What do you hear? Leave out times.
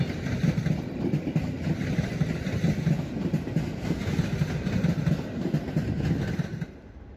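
Electric-hauled passenger train pulled by an EP09 locomotive, its coaches rolling past close by, with the wheels clattering over the rail joints in repeated spells over a steady rumble.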